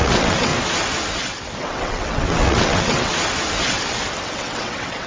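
Ocean surf: a steady rush of breaking waves that swells and eases about twice.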